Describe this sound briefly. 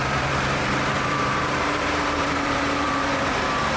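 Diesel engines of farm tractors driving slowly past one after another, a steady drone whose note shifts as each tractor goes by.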